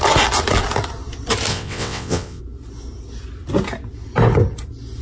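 Clicks and light knocks of food and a plastic container being handled on a kitchen counter, with one sharp knock about four seconds in.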